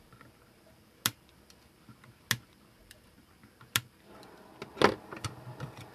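Flush cutters snipping the excess leads of freshly soldered transistors off a circuit board: three sharp snips about a second and a half apart, followed by softer clicks and rustling.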